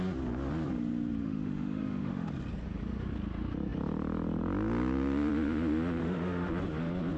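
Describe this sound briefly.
KTM 350 SX-F dirt bike's single-cylinder four-stroke engine, ridden hard on a motocross track, revving up and down again and again through the gears.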